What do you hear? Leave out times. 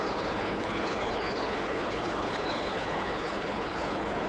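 Steady rumble and hiss of a large MSC container ship under way, its engines and machinery running, with a few faint, short bird chirps over it.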